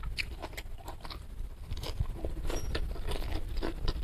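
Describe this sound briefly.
Close-miked eating by hand: chewing, with an irregular run of soft clicks and crackles from fingers working rice and side dishes.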